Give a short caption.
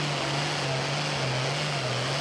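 International Super Pro Farm pulling tractor's diesel engine running hard at full throttle as it pulls the sled. It is loud and continuous, its pitch wavering up and down all through the run.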